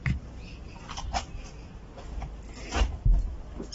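A few scattered light clicks and rustles of handling, with a low thump about three seconds in.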